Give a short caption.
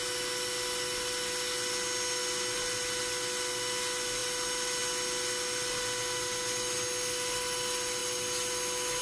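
CNC machining centre's high-speed spindle, running at 23,000 rpm, with an end mill cutting metal under flood coolant: a steady high whine of several tones over a hiss.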